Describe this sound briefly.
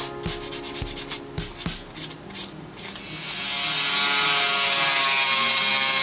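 A hand file rasping across a small carved wooden part.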